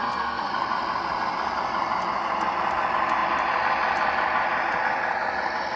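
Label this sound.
model train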